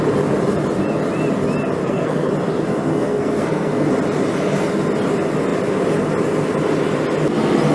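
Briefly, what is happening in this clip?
Forge burner running steadily while copper pieces are heated for annealing.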